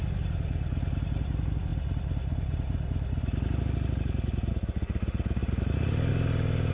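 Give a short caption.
Harley-Davidson Sportster Iron 883's air-cooled V-twin engine running on the move, its revs rising and falling several times.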